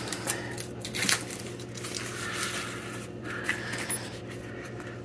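Soft crinkling of a paper-and-plastic wrapping handled in the hands as a small item is unwrapped, with a few light clicks in the first second or so.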